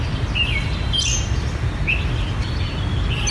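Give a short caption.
Oriental magpie-robin singing.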